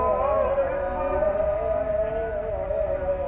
Istanbul, Fener - Molla Aşkı Kültür Parkı - Tea drinker playing backgammon while listening to the Ezan